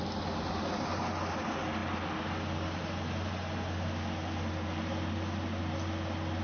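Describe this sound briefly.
Kubota SVL compact track loader's diesel engine running steadily under work. Its backup alarm beeps in two short runs.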